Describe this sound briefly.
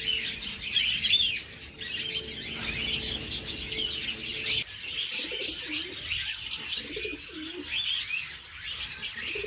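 Dense, continuous chirping and twittering of many small cage birds kept together.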